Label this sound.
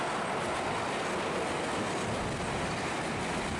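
freight train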